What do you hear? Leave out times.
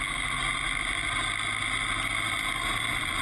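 Timberjack 201 log skidder's engine running steadily as the skidder drives across a field, heard close to its exhaust stack.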